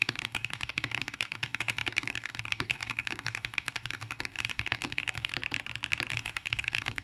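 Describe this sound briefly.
Razer BlackWidow V4 75% mechanical keyboard in stock form, with its factory Krytox-lubed Razer Orange switches, FR4 plate and Poron foam, being typed on quickly and continuously.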